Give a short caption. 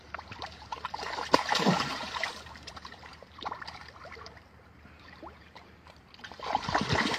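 Water splashing and sloshing as a large fish thrashes half out of the water at the bank, lunging for food held in a hand.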